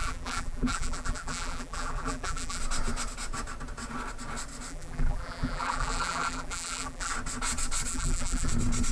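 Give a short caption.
Thick Sharpie permanent marker drawn across paper in short repeated strokes, filling in solid black areas of an ink drawing.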